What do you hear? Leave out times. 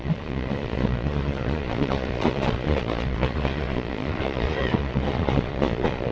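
Express train running on the rails, heard from aboard: a steady rumble with the wheels clicking over rail joints.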